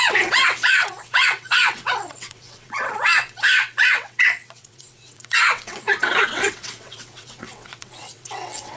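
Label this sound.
puppy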